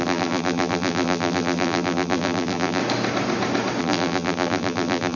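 Friden S10 electromechanical calculator running on and on, its electric motor and mechanism cycling in a steady, fast clatter, with a couple of sharper clicks about two and a half and three and a half seconds in. The add key has popped back up but the machine keeps running with the other keys locked: the mechanism has not released from the add state.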